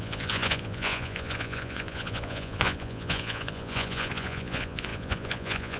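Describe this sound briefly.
Sharpie felt-tip marker drawing and writing on paper: a continuous run of short scratchy strokes of the tip across the sheet, with sharper squeaks here and there.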